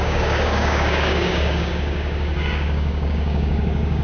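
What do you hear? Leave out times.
A steady, low engine drone.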